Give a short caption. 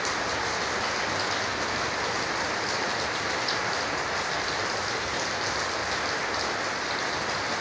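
Heavy rain pouring down steadily: an even rushing hiss with many small drop ticks, never letting up.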